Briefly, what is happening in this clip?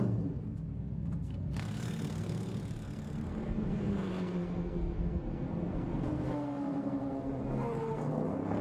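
Aston Martin V8 Vantage race cars' V8 engines accelerating away and passing, several times in a row, the pitch climbing and falling with the revs and gear changes.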